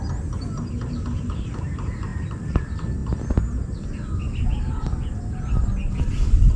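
Outdoor ambience: a low steady rumble with faint bird chirps and a couple of light knocks about two and a half seconds in.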